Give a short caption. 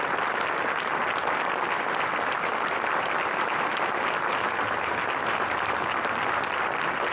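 Sustained applause from a large crowd: a dense, steady patter of many hands clapping.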